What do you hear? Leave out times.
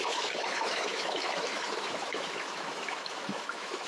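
Small mountain waterfall trickling and splashing over a rock ledge into a shallow pool.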